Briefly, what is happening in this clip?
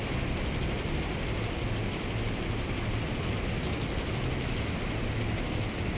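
MegaWhirl spinning flat ride running steadily at about half speed: a constant loud rush of noise over a low, even hum.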